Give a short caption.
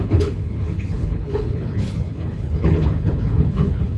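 A passenger train rolling slowly, heard from inside a coach: a steady low rumble of the running gear with irregular clicks of the wheels over rail joints and points.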